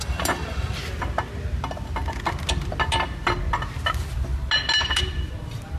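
Steel hydraulic roller camshaft being slid and turned through the cam bearings of a bare Holden 304 V8 block: irregular metallic clicks and light clinks. A brief cluster of sharper, ringing clinks comes about four and a half seconds in.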